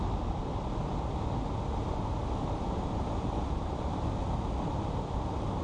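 Steady cabin noise of a Cessna 172S in flight on final approach: the engine and propeller drone evenly, mixed with rushing airflow.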